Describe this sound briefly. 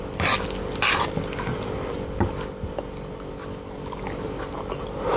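Close-up eating sounds.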